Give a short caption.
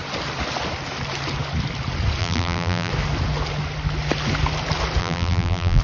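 Wind buffeting the microphone over choppy lake water, with small waves lapping, in uneven surges.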